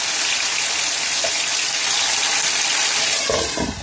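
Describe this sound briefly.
Pork chops sizzling loudly in hot oil in a frying pan.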